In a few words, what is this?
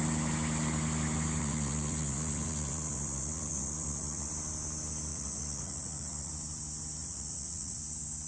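helicopter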